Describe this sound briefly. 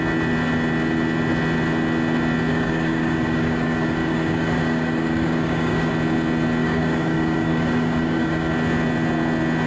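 Cabin noise of an Airbus A320-232 climbing out after takeoff, heard from a window seat beside the wing: its IAE V2500 turbofans give a steady drone of several held tones, one of them beating in a slow, even pulse.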